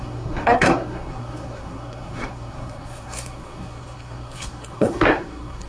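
Scissors set down on a countertop with a clack about half a second in, then a few faint handling taps, and another sharp knock a little before the end.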